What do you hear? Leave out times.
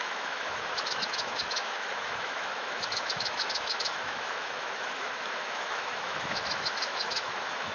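Steady rush of a creek running high after heavy rain.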